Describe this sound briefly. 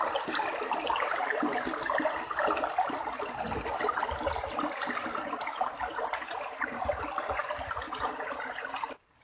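Shallow, clear stream rushing and splashing over rocks, loud and steady.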